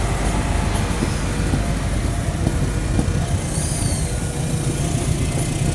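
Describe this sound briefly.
Prameks diesel multiple unit passing at close range, its engine rumble and wheels running on the rails.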